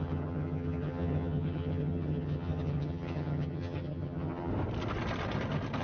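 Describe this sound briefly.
Automatic car wash heard from inside the car's cabin: a steady rushing noise of water spray hitting the car's body and windows, with many small hits.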